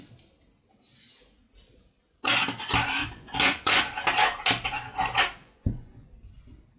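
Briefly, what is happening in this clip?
Yarn scraping and rustling through crochet stitches in a run of quick scratchy strokes as the tail is worked in and pulled through by hand.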